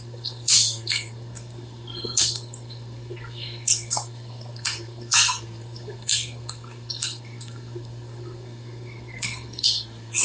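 Irregular wet squelches and clicks of a hand squeezing and mixing water-soaked rice (pani bhat) in a steel plate, along with mouth sounds of eating it by hand.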